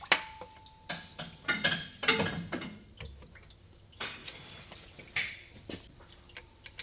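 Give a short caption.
Scattered light clicks, taps and knocks of a thermostat housing and its bolts being handled and fitted by hand onto a DD13 diesel engine that is not running.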